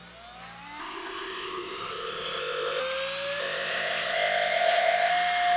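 Baseus A2 handheld cordless car vacuum's motor spinning up after being switched on: a high whine that climbs in pitch and grows louder over the first five seconds, then holds steady at full speed with a rush of airflow.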